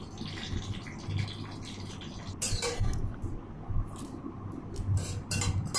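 A plastic spatula stirring a thick semolina-and-curd batter in a plate, knocking and scraping against the plate several times in the second half. The batter has the tempering of curry leaves and mustard seeds on top.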